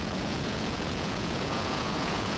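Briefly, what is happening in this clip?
Suzuki GSX-S1000's inline-four engine running under way at road speed, mixed with heavy wind rush on the microphone.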